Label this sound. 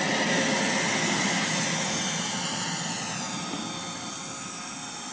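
robot vacuum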